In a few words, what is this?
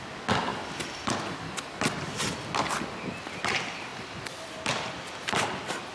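basketball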